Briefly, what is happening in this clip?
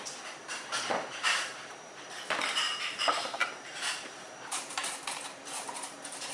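Dishes and cutlery clattering.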